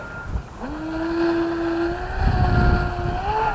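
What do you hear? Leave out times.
Atomik Barbwire 17 RC boat's electric motor whining, its pitch jumping up and down in quick throttle blips.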